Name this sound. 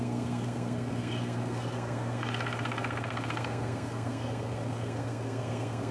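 woodpecker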